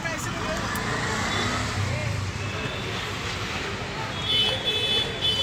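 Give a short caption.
Busy street ambience: indistinct chatter from a crowd of people, with traffic noise underneath.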